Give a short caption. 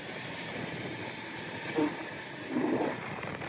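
Wind rushing over the microphone, with tyre noise, while riding in an open electric utility vehicle.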